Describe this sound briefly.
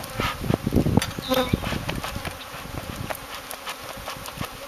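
A cloud of honeybees buzzing around an opened nuc, a steady drone, with a few scattered knocks and clicks.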